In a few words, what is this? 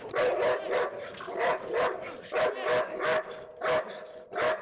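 dog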